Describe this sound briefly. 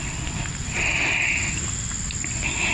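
Soft rustling of a mesh fish keep bag being handled, in two short bursts with a few light clicks between.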